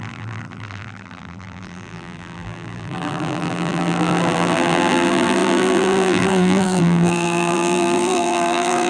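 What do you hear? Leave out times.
Peugeot rally cars' four-cylinder engines revving hard on a stage, the pitch climbing and dropping with gear changes and lifts as the cars pass, in three separate passes split by cuts.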